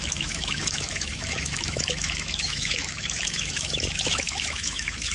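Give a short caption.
Water trickling and splashing steadily into a koi pond: an even, unbroken trickle with small drips and splashes scattered through it.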